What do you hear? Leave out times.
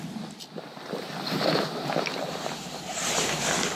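Rustling and shuffling of waterproof clothing and gear as a person gets up from the forest floor and moves around close to the microphone.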